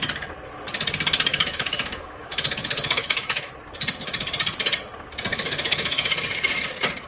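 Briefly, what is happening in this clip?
Wood lathe running with a hand-held turning tool cutting into a spinning wooden blank: a loud, rough cutting noise broken by short gaps as the tool comes off the wood.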